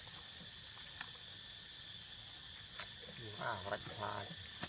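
Steady, high-pitched drone of insects in the surrounding forest, with a few sharp clicks scattered through it.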